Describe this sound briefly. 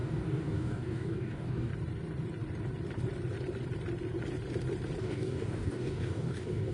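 Stainless-steel electric kettle boiling hard: a steady bubbling noise.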